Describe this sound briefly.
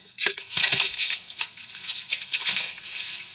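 Knocks, clicks and scraping of a hand working inside a wooden nest box.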